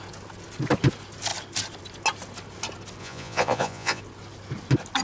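Kitchen knife chopping lettuce on a wooden cutting board: irregular sharp taps of the blade striking the board, in small clusters.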